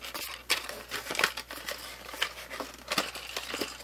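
Cardboard case-fan box and its packaging being handled and opened, with irregular crinkling, rustling and small clicks.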